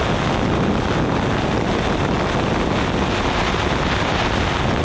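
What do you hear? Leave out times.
Weight-shift microlight trike in cruise flight: its pusher engine and propeller run steadily under a constant rush of wind over the wing-mounted camera's microphone.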